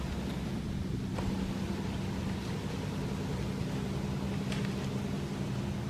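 A steady low mechanical drone, several held tones under an even hiss, with a few faint ticks.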